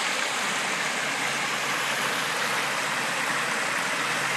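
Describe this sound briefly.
Small river running steadily over a riffle: a continuous, even rush of flowing water.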